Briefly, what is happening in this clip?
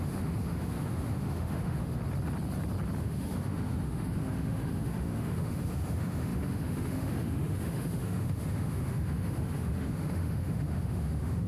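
Steady rumble of a vehicle travelling along a gravel road, with tyre and wind noise, holding an even level throughout.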